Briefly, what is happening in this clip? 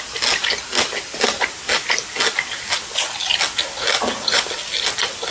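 Crisp crunching and chewing of kimchi, napa cabbage and young ponytail radish (chonggak), bite after bite in quick succession.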